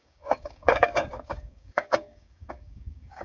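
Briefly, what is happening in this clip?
Irregular clicks, knocks and clattering of metal and plastic parts as the bar, chain and side cover are fitted by hand onto an Ojenas 105cc chainsaw.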